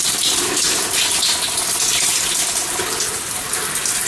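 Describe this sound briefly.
Water splashing and trickling, with many small irregular splashes over a steady hiss.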